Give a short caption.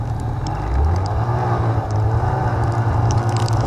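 Snowmobile engine running steadily under way, heard from on board the sled with track and snow noise.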